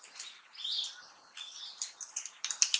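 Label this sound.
woodpecker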